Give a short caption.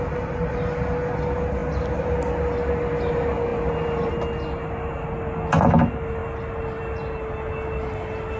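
Electric motors of a VMI Northstar in-floor wheelchair ramp and kneel system running. A steady whine sinks slowly in pitch.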